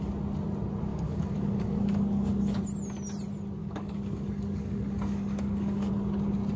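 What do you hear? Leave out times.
Rear-loader garbage truck's engine held at raised, steady revs to drive the hydraulic packer, while the packer blade sweeps and compacts bags in the hopper with scattered cracks and crunches of trash.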